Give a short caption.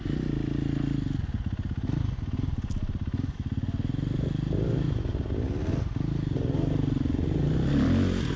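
Enduro dirt bike engine (Sherco) under the rider, revving up and down as it pulls over rough singletrack.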